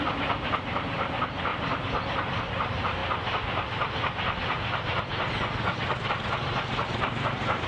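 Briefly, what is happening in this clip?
Two R class Hudson steam locomotives working an approaching train, their exhausts giving a rapid, regular chuff.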